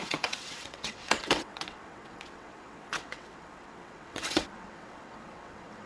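Plastic clamshell berry container being opened and handled: a quick run of crinkly clicks in the first two seconds, a few single clicks after that, and a short crackle about four and a half seconds in.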